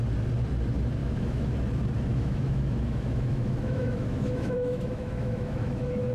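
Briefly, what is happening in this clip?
Tatra T3 tram under way: a steady low rumble of wheels on rail.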